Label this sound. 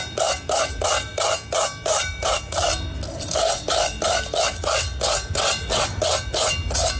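sandpaper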